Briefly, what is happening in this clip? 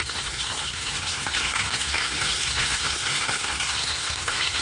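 Whole kembung mackerel frying in hot oil in a nonstick pan: a steady sizzle with dense crackling as more fish are laid in.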